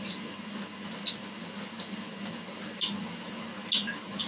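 Short, wet clicks and smacks of a person eating rice and curry by hand, about six in all, the loudest about three and four seconds in, over a faint steady hum.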